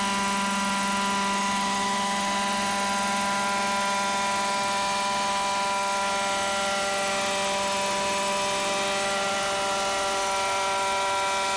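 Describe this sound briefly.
Large-scale Vario Schweizer radio-controlled model helicopter, its engine and rotor running loud and steady at a nearly constant high pitch while it flies.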